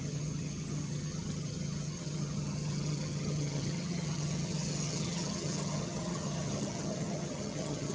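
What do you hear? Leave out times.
A steady low engine hum, like a motor vehicle running nearby, over a constant noise haze.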